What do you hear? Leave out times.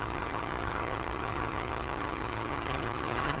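Tractor diesel engine running steadily with an even chugging pulse.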